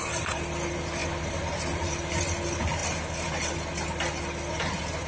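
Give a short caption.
Crane engine running steadily.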